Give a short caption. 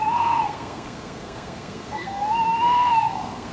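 Two owls calling to each other with long hoots.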